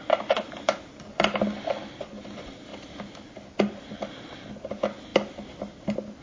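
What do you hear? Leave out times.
Metal hand tool work on a motorcycle's air cleaner cover: a hex key turning in the cover bolts and tapping against metal, giving irregular clicks, clinks and scrapes.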